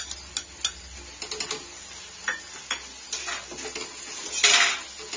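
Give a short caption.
A metal spatula stirring bottle gourd and coarse ground peanut in a metal kadai, scraping and clicking against the pan at irregular moments.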